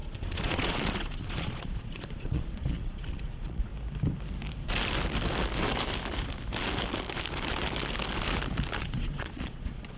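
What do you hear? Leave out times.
Snow being scooped by hand from a plastic carrier bag and packed into a plastic fishbowl.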